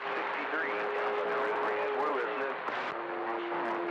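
CB radio receiver on channel 28 (27.285 MHz) picking up a weak, noisy over-the-air signal after a brief silent break: loud static hiss with a steady low tone, and faint garbled voices beneath it. The tone drops slightly in pitch a little after three seconds in.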